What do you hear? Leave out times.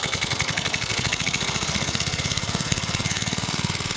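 1966 Briggs & Stratton 3.5 hp single-cylinder four-stroke mower engine running.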